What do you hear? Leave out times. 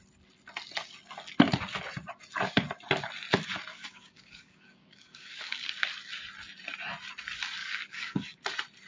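Plastic parcel wrapping crinkling and tearing as it is pulled open by hand, with sharp crackles and snaps in between.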